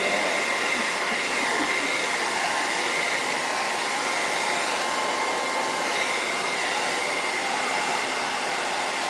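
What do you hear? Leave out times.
Handheld hair dryer blowing steadily to dry freshly brushed acrylic paint, with a faint steady whine in its rush of air.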